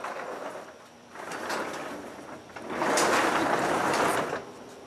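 Homemade cedar sectional garage door being pulled down by hand, its rollers rumbling along the metal tracks, in uneven swells that are loudest about two-thirds of the way through.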